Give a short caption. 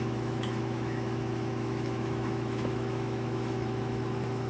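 Steady low hum of a running machine, holding one unchanging pitch throughout.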